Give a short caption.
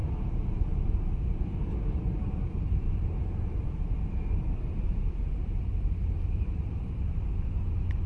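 Wind buffeting the microphone: a steady, uneven low rumble, with a faint steady hum above it.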